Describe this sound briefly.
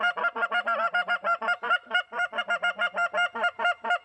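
Molt Gear EX3 X Series goose call blown by mouth, sounding like a Canada goose.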